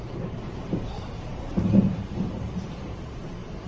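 Low, muffled rumbling room noise with a few dull thumps, the loudest about two seconds in.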